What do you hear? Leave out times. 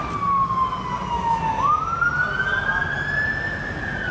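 Fire trucks' diesel engines running.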